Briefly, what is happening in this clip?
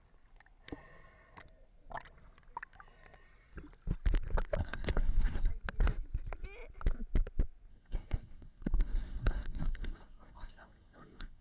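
Water sloshing and splashing around a waterproof camera as it is handled at and under the lake's surface.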